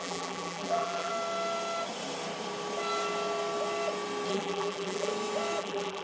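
CNC router machining building foam with a ball nose bit on the detail pass: a steady machine whine, with higher tones that switch on and off every second or so as the cut goes on.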